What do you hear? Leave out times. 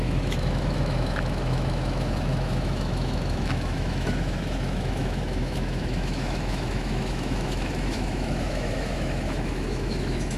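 Flatbed tow truck's engine running steadily as the truck drives off, its drone growing slowly fainter.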